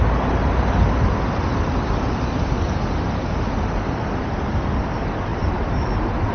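Steady road traffic noise with a low rumble and no distinct events; a few faint, short high peeps sound in the second half.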